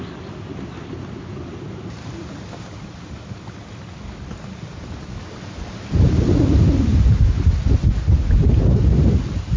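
Wind on the microphone outdoors: a faint steady low rumble, then from about six seconds in loud, uneven low buffeting that rises and falls in gusts.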